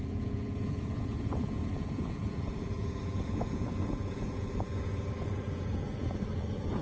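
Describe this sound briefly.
Engines of a line of amateur endurance race cars running and idling together in a queue, a steady low drone of mixed engine notes with a few sharp clicks scattered through it.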